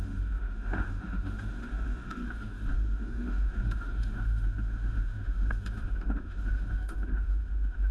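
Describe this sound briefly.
Toyota Hilux four-wheel drive running at low speed over a rough track: a steady deep engine drone with a steady higher whine above it, and scattered clicks and rattles as the vehicle jolts over bumps.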